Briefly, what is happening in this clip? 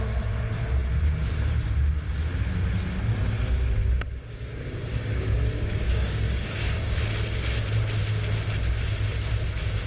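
Mk3 Toyota Supra's turbocharged 1JZ-GTE VVT-i inline-six pulling hard, its pitch rising and falling a few times, with the sound echoing off tunnel walls.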